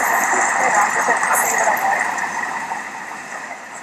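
Outdoor location sound from a video clip played back from an editing timeline: a steady wash of ambient noise that starts suddenly and fades down over the last second or so.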